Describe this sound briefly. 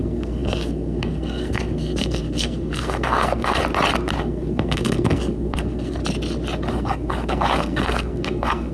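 Plastic utensil stirring thick shampoo-and-salt slime in a plastic bowl: a run of short, irregular scrapes and sticky clicks against the bowl.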